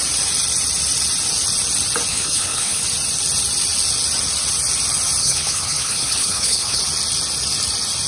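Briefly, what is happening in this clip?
Diced chicken breast and pancetta sizzling in a hot frying pan, a steady hiss.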